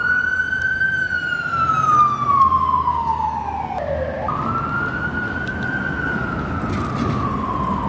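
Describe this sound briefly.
Emergency vehicle siren wailing: a tone that rises quickly.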